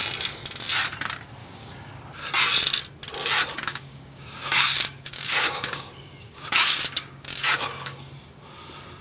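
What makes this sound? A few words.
rattle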